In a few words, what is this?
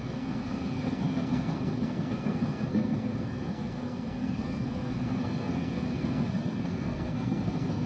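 freight train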